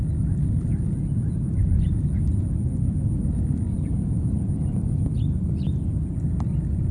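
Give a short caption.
A few short, faint, high squeaks from baby monkeys.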